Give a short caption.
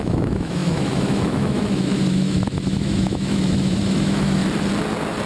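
Gaui 330X-S quadcopter's electric motors and propellers buzzing, picked up by a GoPro mounted on the craft, their pitch stepping up and down as the throttle changes. Wind rushes over the microphone throughout.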